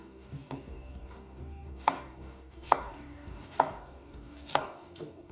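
Chef's knife slicing through an onion on a wooden butcher-block cutting board: sharp knocks of the blade meeting the board about once a second, with a few lighter taps between.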